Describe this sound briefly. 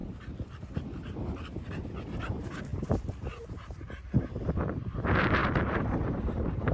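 A blue fawn pit bull-type dog whining and panting during play, among scattered knocks and rustle from the phone being handled.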